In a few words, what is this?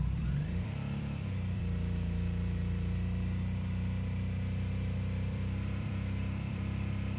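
motorcycle engine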